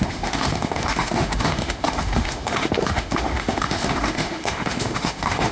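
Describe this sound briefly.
Hooves of walking horses clopping on a stony dirt trail, an irregular run of hoof strikes one after another.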